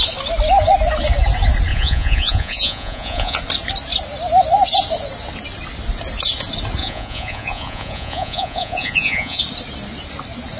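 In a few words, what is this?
pigeon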